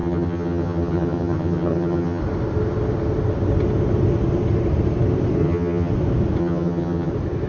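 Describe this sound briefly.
Steady rumble of a passenger train coach running at speed, heard from inside the car: wheels on rails and car-body noise.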